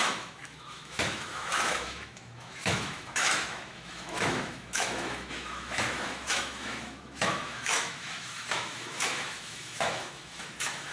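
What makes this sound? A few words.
plastering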